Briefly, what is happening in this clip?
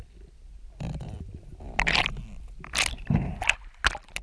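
Underwater sound through a camera housing: water rushing and gurgling, broken by many sharp knocks and clicks of gear.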